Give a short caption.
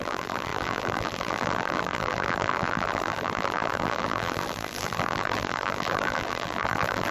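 Running noise of an Indian Railways EMU local train heard from its open doorway: steady rumble and hiss of wheels on the rails at speed.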